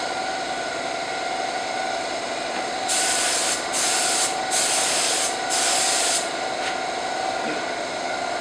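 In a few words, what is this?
spray gun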